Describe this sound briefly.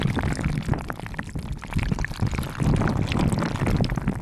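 Hands rubbing and moving right next to the microphone in an ASMR massage: a dense, continuous run of soft, wet-sounding rustles and small crackles.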